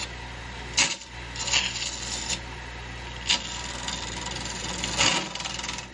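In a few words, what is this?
wood lathe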